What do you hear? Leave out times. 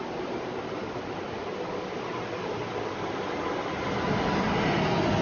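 PESA Elf electric multiple unit running along the platform.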